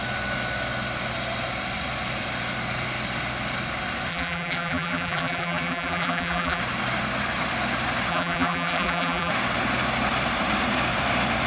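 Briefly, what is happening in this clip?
Case IH 2166 Axial Flow combine harvester working through soybeans: its diesel engine and threshing machinery run with a steady drone.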